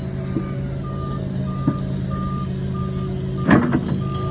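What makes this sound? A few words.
excavator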